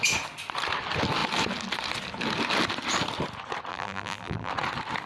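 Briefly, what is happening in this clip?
Close handling noise: a wooden nest box being worked open and the straw nesting material inside rustled and crackling right at the phone, with scattered knocks.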